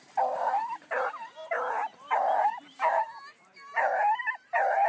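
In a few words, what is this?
dog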